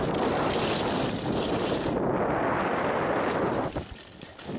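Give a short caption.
Wind rushing over the microphone of a skier's camera during a fast downhill ski run, mixed with the hiss of skis running over the snow.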